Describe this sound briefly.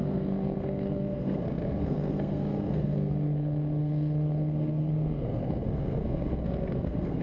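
Renault Clio 172 Cup's 2.0-litre four-cylinder engine running at speed on track, heard from inside the cabin.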